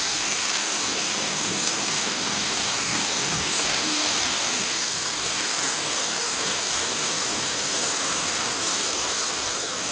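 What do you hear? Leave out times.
Waterfall crashing onto rocks, heard from right behind the falling curtain of water: a steady rushing hiss, strongest in the highs.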